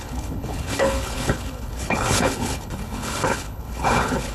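Metal pots and pans knocking and scraping against each other as they are picked up and sorted: about six sharp clanks over a rustling, scraping bed, the clank about a second in ringing briefly.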